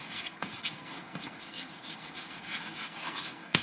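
Chalk writing on a chalkboard: a series of faint scratching strokes as a word is written, with a sharp tap of the chalk near the end.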